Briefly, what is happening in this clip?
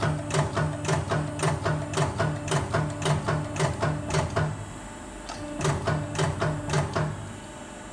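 Automatic die cutting press punching a metal jewellery strip through a die in continuous mode.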